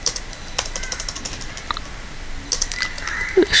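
Computer keyboard typing: a scattered, uneven run of single key clicks as a shell command is typed, backspaced and retyped. A man's voice starts just before the end.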